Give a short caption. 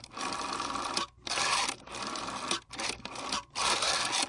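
Rotary telephone dial being wound round and let spin back, digit after digit, as a long number is dialed.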